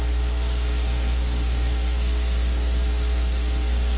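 Steady electrical mains hum with a faint buzz of overtones and an even hiss, the background noise of the sound or recording system; no other sound.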